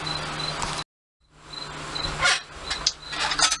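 Steady low electrical hum with hiss, broken by a brief dead gap about a second in. Afterwards a few light clicks and clinks of tools being handled on a workbench, the last just before a voice begins.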